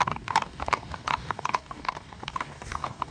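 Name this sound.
horse hooves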